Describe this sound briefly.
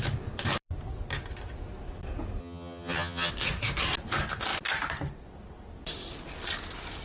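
Kitchen knife cutting Korean radish on a plastic cutting board.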